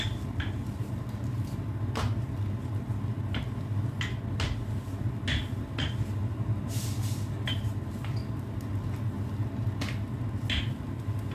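Light sharp clicks and taps of kitchen utensils at irregular intervals, about ten in all, over a steady low hum. There is a brief hiss about seven seconds in.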